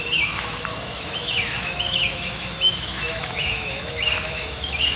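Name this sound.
birds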